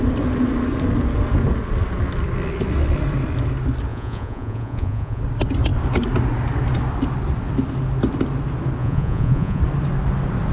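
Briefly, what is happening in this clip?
Wind buffeting the microphone of a camera on a moving bicycle, a steady rumble.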